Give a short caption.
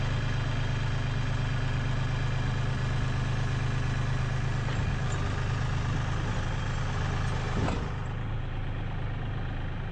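Compact tractor's diesel engine idling steadily while the backhoe is uncoupled.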